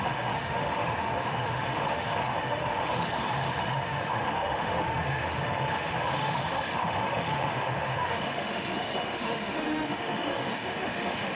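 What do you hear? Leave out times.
Homemade waste-oil stove burner running steadily: the rushing noise of the forced-air flame together with the small electric blower fan that feeds the burner through a pipe.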